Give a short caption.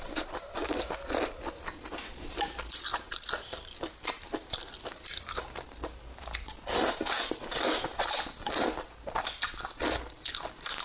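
A person eating spicy noodle soup close to the microphone: wet chewing and crunchy bites.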